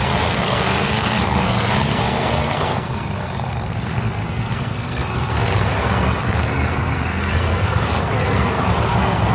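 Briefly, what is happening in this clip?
Engines of demolition derby cars running together in a steady low drone, over a wash of arena noise.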